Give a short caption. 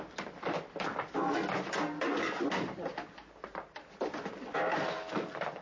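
Men fighting at close quarters: a rapid run of thumps, knocks and scuffles, with grunts and strained voices in between.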